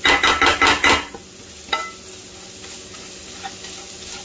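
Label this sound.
frying pan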